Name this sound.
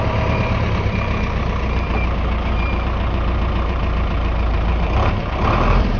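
motorhome engine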